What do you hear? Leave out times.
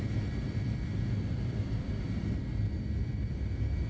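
Cabin noise of a McDonnell Douglas MD-88 taxiing, heard from a rear seat close to its tail-mounted Pratt & Whitney JT8D turbofans: a steady low engine hum with a steady high whine over it.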